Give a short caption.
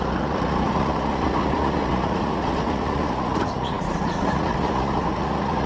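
Onboard sound of a go-kart at racing speed: its motor running steadily with tyre and chassis noise, and a few faint brief squeaks through the corners.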